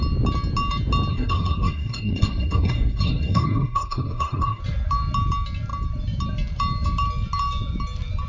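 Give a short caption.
Cattle bells clanking again and again with a ringing metallic tone, over a steady low rumble.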